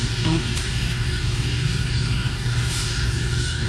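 A steady low machine hum with a layer of hiss, unchanging in pitch and level.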